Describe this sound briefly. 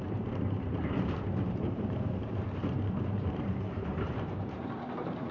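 Water-powered flour mill machinery running.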